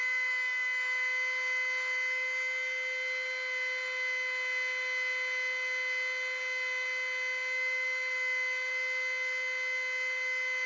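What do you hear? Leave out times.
Handheld electric rotary tool running steadily at high speed, its motor giving a high, constant-pitched whine.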